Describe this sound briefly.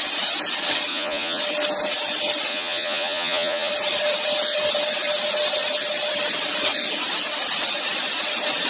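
AKM1325-2 double-head CNC router's two spindles carving a wood panel together: a steady, high-pitched hiss of cutting with a faint steady whine.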